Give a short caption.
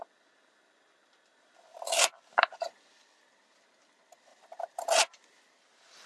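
Food preparation: irregular snips, scrapes and light clicks of ingredients being cut and handled, in short spurts with quiet pauses between them.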